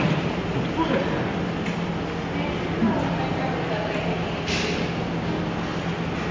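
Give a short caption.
Two people eating big breakfast sandwiches: quiet chewing and mouth sounds over a steady low hum in the room.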